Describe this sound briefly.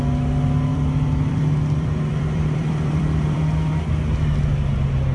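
Opel Manta 2.0 GSi's four-cylinder engine heard from inside the cabin on a circuit lap.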